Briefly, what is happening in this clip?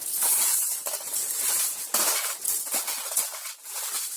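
Small rocks being shaken out of a clear plastic bag and spread over a tray.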